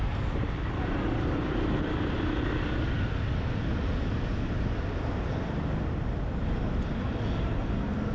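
Road traffic: a steady rumble of motorbike and car engines running on a busy street, with a faint engine hum rising slightly near the end.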